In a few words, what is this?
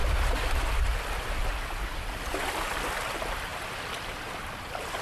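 ocean waves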